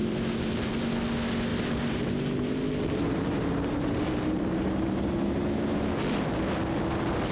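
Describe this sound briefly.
Yamaha R1 sportbike's inline-four engine heard from the rider's seat, pulling at speed with its pitch climbing and stepping back at each gear change, over heavy wind noise.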